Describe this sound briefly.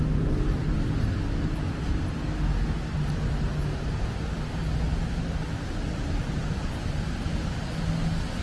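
Steady road-traffic rumble.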